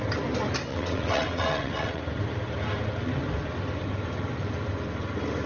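Steady low hum of workshop machinery, with a few light metal clinks and knocks in the first two seconds as the steel axle shaft is handled on its roller V-blocks.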